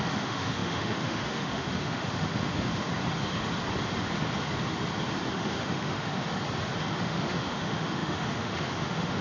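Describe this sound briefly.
A long rake of sugar cane bins on a narrow-gauge cane railway rolling past, making a steady noise of wheels running on rail.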